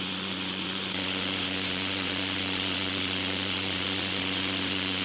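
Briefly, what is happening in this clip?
Small homemade rocket combustion chamber firing: a quartz-tube chamber with a metal swirl injector and a plain hole as its nozzle.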